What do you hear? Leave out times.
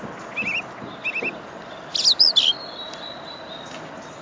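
Small birds chirping and calling.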